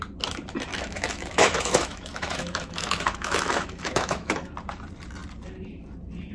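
Plastic snack packaging crinkling and rustling as it is opened and a clear plastic tray is handled; the crinkling dies down about four seconds in.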